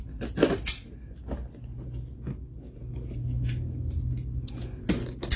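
Packaging tape on a cardboard box being slit with a small hand cutter: scraping cuts broken by sharp snaps, loudest just under a second in and again near the end.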